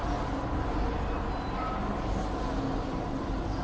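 Steady rumble and hum of a metro train at an underground platform.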